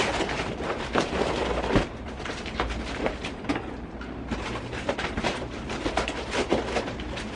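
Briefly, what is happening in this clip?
Cardboard box being opened and unpacked: rustling and tearing cardboard, crinkling plastic wrapping and irregular knocks as parts are pulled out.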